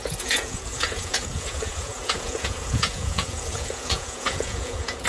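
A bicycle being ridden: wind rumbling on the microphone, with sharp ticks from the bike at about two a second, unevenly spaced.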